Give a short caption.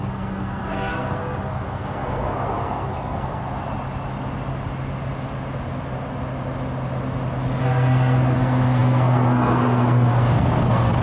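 Union Pacific double-stack container freight train rolling past at a distance.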